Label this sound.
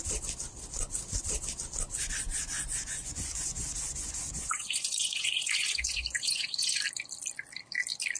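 scraping and tap water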